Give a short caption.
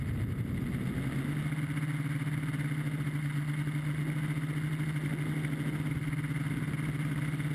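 Tricopter's three electric motors and propellers buzzing in flight, heard from the onboard camera as a steady drone.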